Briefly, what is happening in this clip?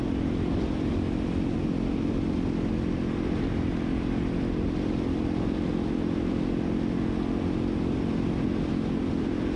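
Yamaha WR250R's 250 cc single-cylinder four-stroke engine running at a steady speed while the motorcycle is ridden, its pitch holding level throughout.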